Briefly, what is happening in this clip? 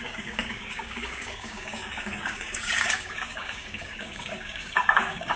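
Running water, a steady rush with a few brief louder moments.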